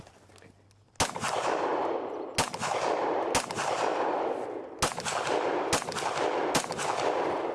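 Six pistol shots from a Glock handgun, fired at an uneven pace about a second apart, starting about half a second in; each shot is followed by a long echo rolling back off the hillside.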